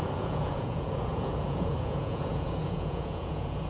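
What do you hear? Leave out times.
Chikuho Electric Railway 3000-series electric train running between stations, heard inside the car.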